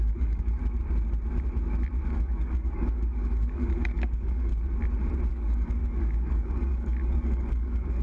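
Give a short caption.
Steady, loud wind rumble on the microphone of a camera mounted on a moving bicycle, with road noise from the tyres on tarmac mixed in.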